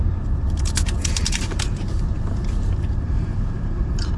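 Crisp tostada shell of a Del Taco Crunchtada crunching in a rapid run of cracks as it is bitten and chewed, about a second in, with a few more crunches near the end, over a low steady hum in the car's cabin.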